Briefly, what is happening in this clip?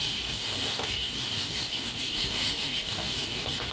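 Nigro external-lid pressure cooker hissing steadily as steam escapes through its valve, a sign that it is at working pressure. A couple of faint clicks sound late on.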